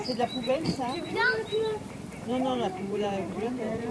People at the beach of a small lake in Luberon.
Motte d'Aigues (La), France